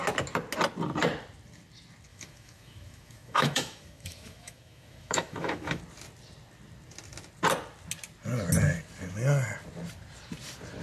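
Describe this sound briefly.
Metal seat-belt mounting hardware (the belt's steel anchor plate, bolt and washers) clinking and rattling as it is handled, in scattered sharp clicks that come in short clusters.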